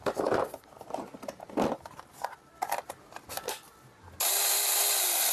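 Plastic clicks and knocks from handling a cordless mini chainsaw. About four and a half seconds in, its brushed electric motor switches on and the chain runs with a loud, steady whir.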